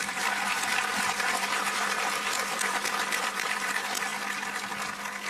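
Audience applauding: many hand claps starting suddenly together and carrying on steadily, easing off slightly near the end.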